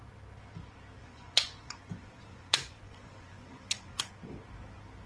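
Sharp, irregular clicks, about seven, the loudest one and a half and two and a half seconds in, as the plastic mid-frame of a Lenovo A6000 phone is pried off and its clips snap loose.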